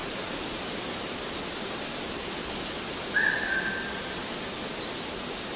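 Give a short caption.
Nature ambience.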